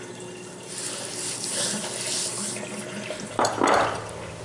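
Dry barbecue rub sprinkled from a spoon onto a raw pork butt and the sheet pan beneath it, a soft, sandy hiss lasting a couple of seconds. A brief handling sound of the hand on the meat follows near the end.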